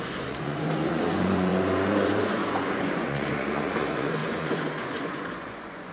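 A passing motor vehicle: engine hum and road noise that swell to a peak about two seconds in and then fade away, with a couple of light clicks.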